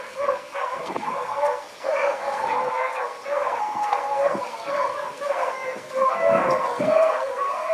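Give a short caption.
A pack of rabbit hounds baying in full cry as they run a rabbit's track, many short overlapping cries from several dogs at once.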